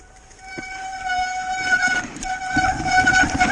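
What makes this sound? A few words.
bicycle brakes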